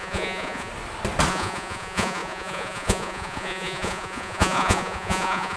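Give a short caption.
Gloved punches and strikes landing on focus mitts and a belly pad during padwork: sharp slaps in quick bursts of combinations with short pauses between them.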